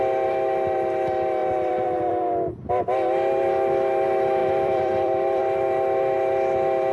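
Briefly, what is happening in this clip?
Steam locomotive whistle sounding the grade-crossing signal as the train approaches a crossing.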